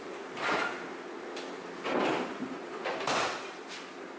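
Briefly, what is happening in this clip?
Kitchen clatter from handling a thermos and dishes on the counter: a few separate knocks and clinks.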